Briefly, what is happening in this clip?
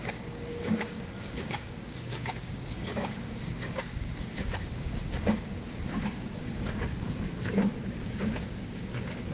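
DGM folder gluer running in production: a steady whir and hiss of belts and rollers.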